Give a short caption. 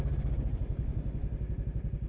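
Royal Enfield Classic 500's single-cylinder engine under way on a dirt track.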